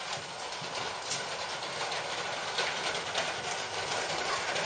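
Steady hubbub of many people talking at once, with a rumbling background noise and scattered small clicks.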